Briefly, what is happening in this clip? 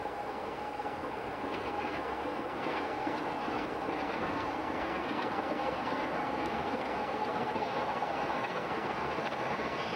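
Diesel locomotive engine idling with a steady low throb.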